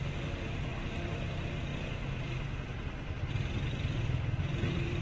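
ATV and side-by-side engines running steadily at low revs, getting a little louder about halfway through.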